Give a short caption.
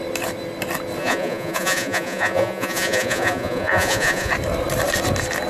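Stone pestle grinding and crushing peanuts in a stone mortar (cobek). Rough scraping and rasping, broken by irregular knocks of stone on stone.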